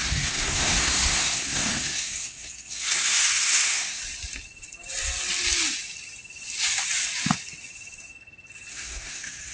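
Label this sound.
bean threshing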